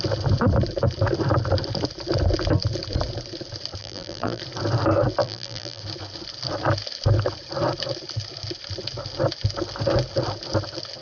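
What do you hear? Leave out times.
Water sloshing and irregular muffled knocks picked up by a waterproof action camera housing mounted on a speargun, as the gun and a speared fish are handled at the surface, over a steady high hum from the housing.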